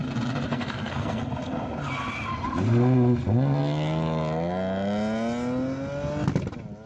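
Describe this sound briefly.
Rally car engine at high revs accelerating hard.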